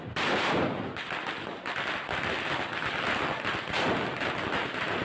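Firecrackers going off on a street in a rapid, uneven series of sharp bangs, the loudest about half a second in and again near four seconds.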